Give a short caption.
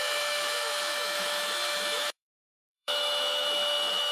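CNC mill spindle running with a steady high whine over a hiss as the bit cuts hexagonal pockets in florist foam.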